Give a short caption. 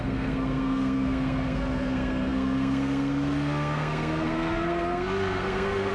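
Touring Car Masters Camaro's V8 engine heard from inside the race car's cabin at racing speed.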